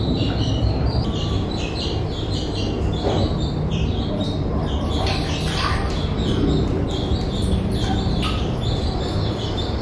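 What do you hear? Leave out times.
Small birds chirping in quick runs of short, high notes over a low, steady hum.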